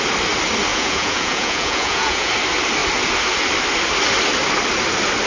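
Steady wash of small waves breaking and running over the shallows of a sandy beach, with a low rumble of wind on the microphone.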